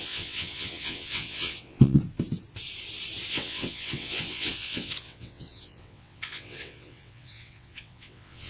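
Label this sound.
blending brush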